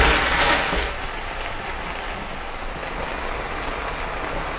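Sliced okra sizzling in hot ghee in a cast-iron skillet, with a wooden spoon stirring it through the first second; after that a steady, quieter sizzle.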